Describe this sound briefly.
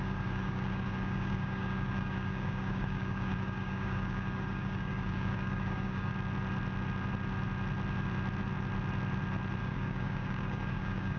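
Ultralight floatplane's pusher engine and propeller running at a steady cruise power in flight, an even drone that holds one pitch throughout.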